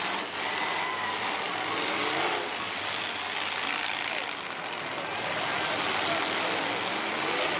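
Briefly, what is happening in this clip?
Many demolition derby cars' engines running and revving hard together: a loud, continuous din of overlapping engines whose pitches rise and fall as the drivers accelerate and back off.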